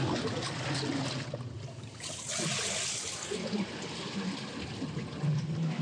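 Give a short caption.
Seawater surging into and draining out of the gaps between jetty boulders, gurgling and sloshing.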